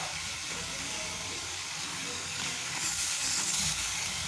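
Curry gravy with potatoes and peas simmering in an aluminium pot on a gas stove: a steady sizzling hiss, with a brief louder rush of hiss about three seconds in.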